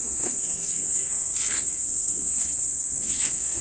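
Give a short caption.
A steady, high-pitched insect chorus trilling without a break, with a few faint clicks over it.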